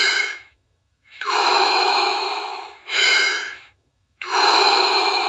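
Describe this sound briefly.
A person breathing deeply through the mouth in the Wim Hof method's rapid deep-breathing round.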